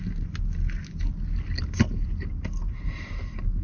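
A person chewing a big bite of a sauce-soaked double bacon cheeseburger: small wet mouth clicks and smacks over a low steady rumble, with a brief hiss about three seconds in.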